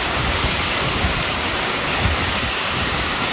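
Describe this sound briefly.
Tall waterfall falling down a steep rock face into spray, a steady rush of falling water with an uneven low rumble beneath it.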